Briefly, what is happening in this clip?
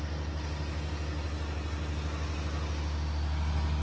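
Steady low rumble with a faint hum, the outdoor din of a cruise ship heard from a cabin balcony.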